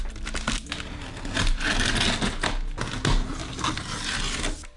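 X-Acto knife slitting the packing tape along the seam of a cardboard box: a rough, crackling scrape of blade through tape and cardboard, in uneven strokes.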